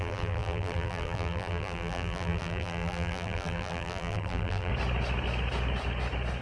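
Steam engine running steadily: a low hum under a quick, even beat of about four or five pulses a second, fading out near the end.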